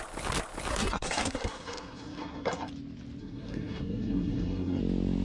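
Clattering and scraping knocks for about two seconds, then a motorcycle engine running steadily, growing louder about halfway through.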